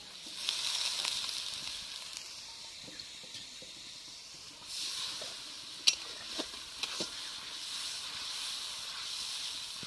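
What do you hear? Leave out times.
Spice mixture frying in hot oil in a steel kadai.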